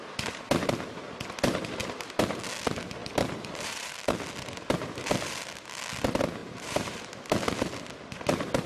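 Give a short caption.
A 146-shot firework cake (LF-25146-1 '2 Mins Potted Cake') firing its tubes in rapid succession.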